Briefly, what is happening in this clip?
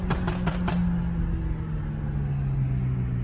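Toyota GR Supra's B48 2.0-litre turbocharged four-cylinder, breathing through a catless downpipe and valvetronic exhaust, heard from inside the cabin while driving.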